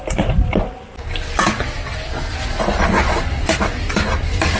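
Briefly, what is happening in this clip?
A hand masher pounding the cooked lamb and potatoes of abgoosht into a paste in a metal pot.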